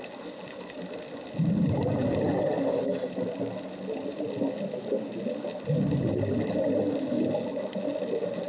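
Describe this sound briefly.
Scuba diver's exhaled bubbles from the regulator, heard underwater.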